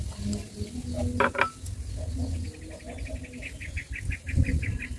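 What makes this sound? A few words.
animal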